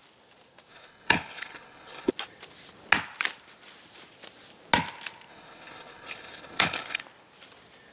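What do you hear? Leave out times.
Axe chopping into a standing tree trunk, clearing out the front felling notch above a crosscut-saw kerf.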